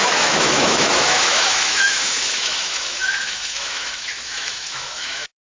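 A big burst of water from a special-effects rig splashes down onto the set floor: a rushing spray that slowly dies away into patter. About three-quarters of the way through it cuts off abruptly to silence.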